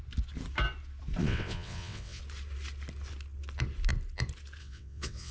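A hammer striking a rusted sewer cleanout cap set in the floor, about half a dozen sharp knocks at uneven intervals, knocking the cap loose to open the line.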